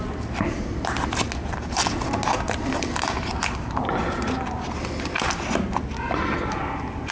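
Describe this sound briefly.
Foil booster-pack wrapper crinkling in the hands as it is handled and pulled at its sealed top, with scattered sharp crackles and clicks.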